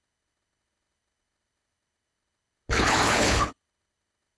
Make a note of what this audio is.
Sound effects > Human sounds and actions
FOLYFeet-Samsung Galaxy Smartphone, MCU Skids, Rocky Road Nicholas Judy TDC
Feet skids on rocky road. Recorded at Hanover Pines Christmas Tree Farm.
skid, rocky, Phone-recording, foley, feet, road